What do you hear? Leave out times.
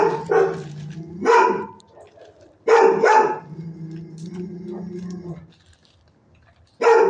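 Dog barking loudly in bursts of two or three barks, with short pauses between bursts, over and over.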